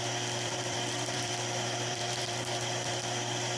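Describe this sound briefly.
Sherline Series 4400 benchtop lathe running at 800 RPM while a 1/4-inch high-speed steel tool takes a dry .050-inch cut on a 5/8-inch brass bar. A steady motor hum with a few higher steady tones, over the even hiss of the cut, with scattered small ticks.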